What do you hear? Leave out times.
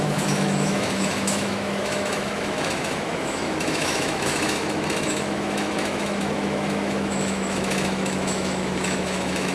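Scania K230UB city bus heard from inside the passenger cabin on the move: its 9-litre five-cylinder diesel gives a steady drone that climbs slowly in pitch as the bus gathers speed.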